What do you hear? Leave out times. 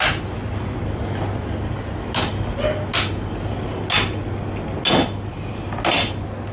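Infinity Nado battle tops clashing in a battle stadium.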